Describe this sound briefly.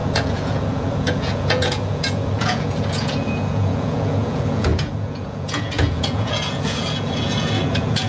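Metal spatula clanking and scraping on a flat iron griddle as pav bhaji is stirred and mashed, with a faint sizzle, over a steady low hum.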